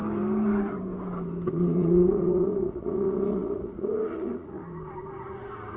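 Drift cars' engines revving hard, the pitch climbing and dropping as the throttle is worked, with short breaks about half a second in, two and a half seconds in and around four seconds in. Tyres skid under a car sliding sideways through the corner.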